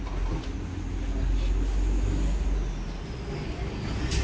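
Low steady rumble like a motor vehicle engine running, with a faint high thin tone that dips and rises again. A few soft rustles come from cloth trousers being laid down.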